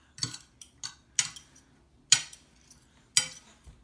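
Metal forks clinking and scraping against a plate while noodles are mixed: about six sharp, irregularly spaced clinks.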